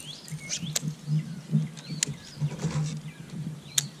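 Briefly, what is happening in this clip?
Fishing sounds from a kayak: a baitcasting rod and reel being handled, cast and reeled in.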